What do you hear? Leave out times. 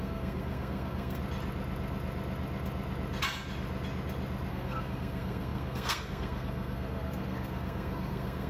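Diesel locomotive engine idling steadily with a low, even hum.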